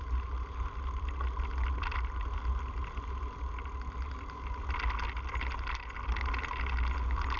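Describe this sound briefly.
Mountain bike riding over a rocky dirt trail, heard through a bike-mounted camera: a steady wind rumble on the microphone with constant rattling and knocks from the tyres and bike over the rocks.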